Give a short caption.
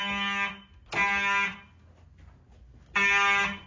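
FCI mechanical fire alarm horns blaring in the temporal-three evacuation pattern.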